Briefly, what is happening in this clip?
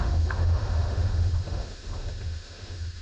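Wind buffeting an outdoor camera microphone.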